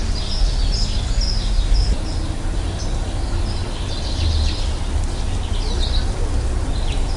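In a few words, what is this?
birds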